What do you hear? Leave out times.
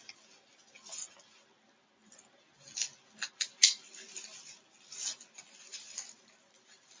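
Irregular clicks, scrapes and rustles of packaging being handled and opened by hand.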